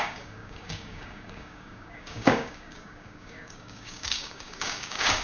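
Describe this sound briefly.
Hands unsealing a Panini Spectra football hobby box and tearing open its foil card pack: irregular crinkling of wrapper and foil with sharp snaps and tears of cardboard, and the light clicks of cards being handled.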